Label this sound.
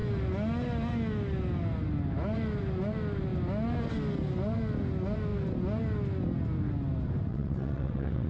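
motorcycle engine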